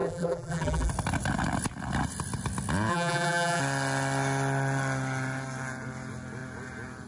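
Racing snowmobile engines revving hard at the start line, then launching about two and a half seconds in: the pitch climbs quickly and then holds steady at high revs while the sleds accelerate away. The engine note fades toward the end.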